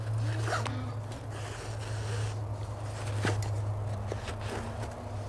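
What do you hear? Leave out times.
Bootlaces being loosened and pulled through the eyelets of a leather work boot: scattered light clicks, scrapes and rustles, over a low steady hum.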